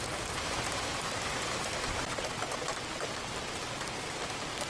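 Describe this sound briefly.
Steady rain falling, a dense patter of drops with the odd sharper drop, from a rain-sound track added over the recording.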